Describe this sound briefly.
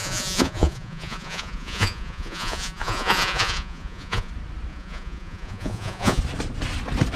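Packaging being handled: foam sheet and a padded envelope rustling, with several sharp clinks of small metal parts, over a steady low hum.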